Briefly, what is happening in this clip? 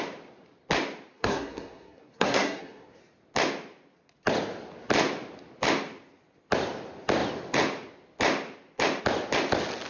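Aerial fireworks going off in quick succession.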